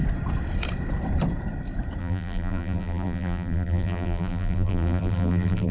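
Steady low rumble of wind and lapping sea water, with a sharp click about half a second in and a louder one about a second in.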